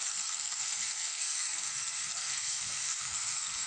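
Onion paste, ginger and garlic paste and poppy seeds frying in hot oil in an aluminium pan, a steady sizzling hiss, while a wooden spatula stirs them.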